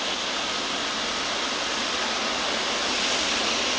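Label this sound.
jet engine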